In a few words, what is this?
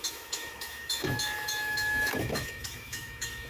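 power window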